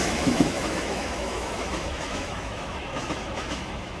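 Metro-North M8 electric multiple-unit commuter train passing and pulling away, its wheels clicking over the rail joints as the sound fades with the last car going by.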